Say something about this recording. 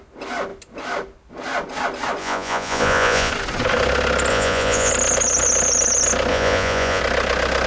Cold start of old diesel car
Cold Startup of an old Ford Transit Diesel Van. The engine turns over very reluctantly and gives out it's telltale belt-screeching sound after startup before it drives off.
Recorded in PCM Stereo with a Zoom H1n field recorder.
motor, screeching, car, cold, van, dead, vroom, rattle, automobile, ford, belt, vehicle, diesel, battery, drive, engine, start, old, driving